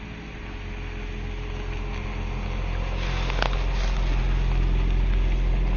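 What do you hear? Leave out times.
Jeep Compass Trailhawk SUV driving off-road over a dirt and leaf-strewn track.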